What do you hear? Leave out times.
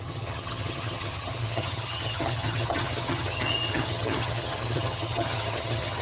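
Chicken pieces simmering in spiced oil and juices in a pot: a soft, even bubbling and sizzling with scattered small pops. A steady low hum runs underneath.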